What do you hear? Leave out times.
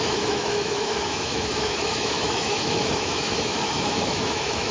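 A freight train of loaded wagons, with a GB Railfreight Class 66 diesel locomotive at the rear, rolling past at speed.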